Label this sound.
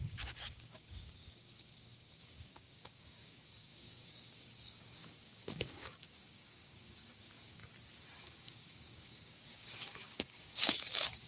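footsteps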